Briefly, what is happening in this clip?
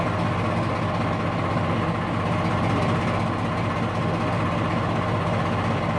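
Small diesel shunting locomotive idling steadily, a low even engine note with no change in speed.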